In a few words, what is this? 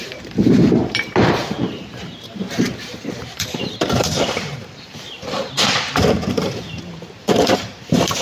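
hammer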